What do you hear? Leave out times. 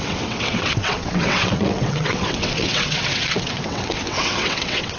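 Footsteps and the knocks, clatter and rustle of things being handled in a shed.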